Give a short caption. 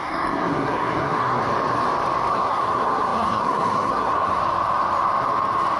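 H0 scale model trains running on a layout: the steady hum of the model locomotives' electric motors and their wheels running over the track.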